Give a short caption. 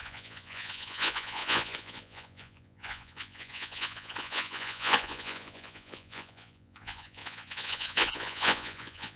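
Foil wrappers of Panini Contenders baseball card packs being torn open and crinkled.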